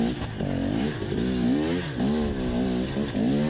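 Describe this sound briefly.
Enduro dirt bike engine revving up and down in quick repeated bursts, throttle blipped over and over while the bike is ridden through rocky trail.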